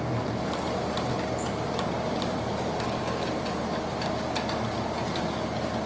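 00 gauge model trains running on the layout: a steady running hum with light, irregular clicking of wheels over the rail joints.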